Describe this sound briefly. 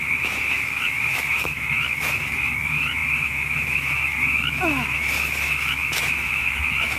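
A dense chorus of frogs calling, a continuous high-pitched din without a break, with a few faint clicks here and there.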